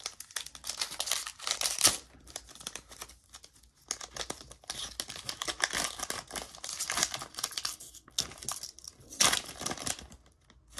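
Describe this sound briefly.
Foil wrapper of a Panini NBA Hoops trading-card pack being torn open and crinkled by hand, in several spells of crackling with short pauses between.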